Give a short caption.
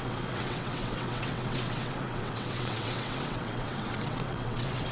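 Crackling and rustling of plastic-gloved hands handling a crepe and a paper wrapping cone, with scattered light clicks, over a steady low hum of shop equipment.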